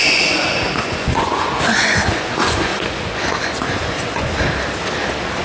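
Tennis rally on an indoor hard court: sharp strikes of racket on ball and ball bounces come about once a second, echoing in the large hall. Right after the first hit comes a brief high squeak of a shoe on the court.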